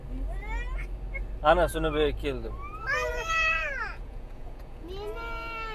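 A child's high-pitched shouts, then two long drawn-out calls that rise and fall in pitch, inside a moving car over the car's low steady hum.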